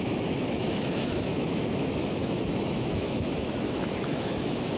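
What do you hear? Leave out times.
Steady sea surf washing on a sandy beach, with wind buffeting the microphone.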